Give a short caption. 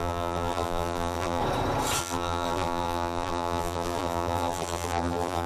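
Semi-truck tractor's diesel engine running at low speed as the tractor reverses slowly under a trailer to couple.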